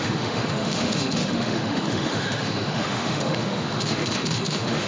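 Steady outdoor background noise around a racecourse paddock as racehorses are led past, with two short patches of clicking, about a second in and again about four seconds in.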